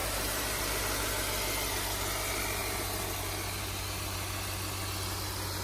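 A 2018 Honda Accord EX-L's engine idling steadily with a low, even hum.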